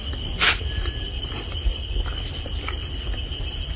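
Outdoor ambience: a steady high-pitched insect drone over a constant low rumble, with scattered faint clicks and one brief hiss under a second in.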